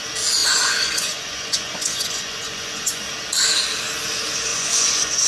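Dental suction tube hissing steadily, with louder slurping surges as it draws saliva and water from the mouth, and a few short clicks.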